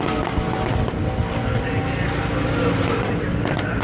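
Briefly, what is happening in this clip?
Aerial fireworks display.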